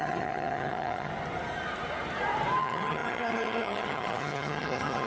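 Voices speaking over a crowd's hubbub in a large hall.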